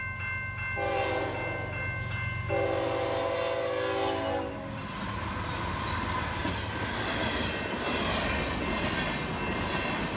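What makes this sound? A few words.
freight train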